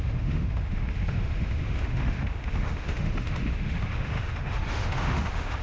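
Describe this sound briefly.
Santa Cruz mountain bike rolling fast down a loose, rocky gravel trail: tyres crunching over stones and the bike rattling with irregular knocks, over a constant low rumble of wind on the action camera's microphone.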